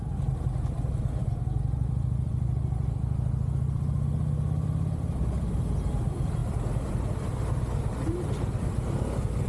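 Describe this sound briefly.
Harley-Davidson V-twin motorcycle engine running loud and steady as the bike is ridden, with a deep pulsing note.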